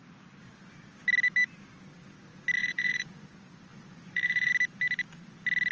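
Handheld metal-detecting pinpointer probe sounding a steady high beep in about five short bursts, each under half a second, as it is swept through a dug hole in turf: it is signalling metal close to its tip.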